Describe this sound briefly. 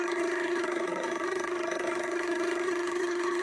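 Gaggia Classic espresso machine's vibratory pump buzzing steadily as it pushes water through the puck for a ristretto shot.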